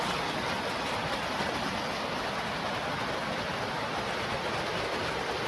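Steady rushing of a shallow, fast river riffle, with water splashing around a person's legs as he wades through it.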